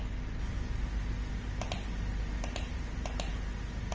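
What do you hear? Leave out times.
Computer mouse and keyboard clicks: about a dozen short, sharp clicks at uneven intervals over a faint steady hum.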